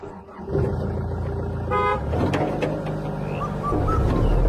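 A vehicle horn toots once, briefly, about one and a half seconds in, over a motor running steadily; the low rumble of the motor grows louder near the end.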